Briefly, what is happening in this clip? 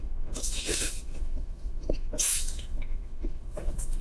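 Slurping pho rice noodles off chopsticks in several long, hissy draws, with wet chewing and small mouth clicks between them.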